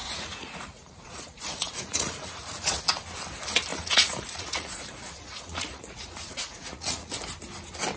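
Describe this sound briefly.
Young puppies suckling at their mother: faint, irregular wet smacks and clicks, over a low steady hum.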